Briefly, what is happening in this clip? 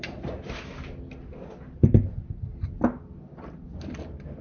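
Small metal throttle-body parts and hand tools clicking and clinking on a workbench as they are handled and fitted.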